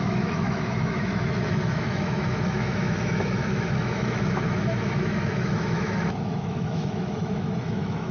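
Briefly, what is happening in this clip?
Steady loud engine-like hum.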